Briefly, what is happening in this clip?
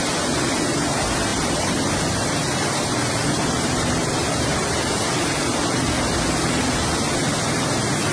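Bell Boeing V-22 Osprey tiltrotor running on the deck with both proprotors turning: a loud, steady rushing from its twin turboshaft engines and rotor wash, with some low pulsing underneath.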